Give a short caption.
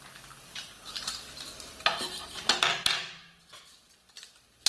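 Beyblade parts and their packaging being taken out of a box by hand: irregular clicks and clatter with bits of rustling.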